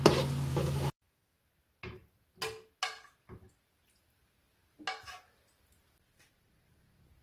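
A steady electric hum from the cooktop while a metal spoon stirs and clicks in the frying pan, cutting off about half a second in. Then a metal spoon clinks against a metal pot about five times as sauce is spooned over braised tofu.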